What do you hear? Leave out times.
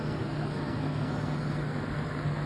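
A steady mechanical hum with a low drone, running evenly without change.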